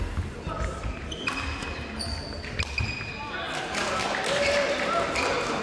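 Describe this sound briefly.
Badminton doubles rally.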